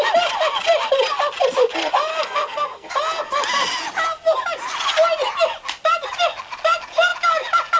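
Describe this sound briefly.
TMX Tickle Me Elmo toy's recorded voice laughing in rapid high-pitched bursts through its built-in speaker, as the toy goes through its rolling-on-the-floor laughing routine.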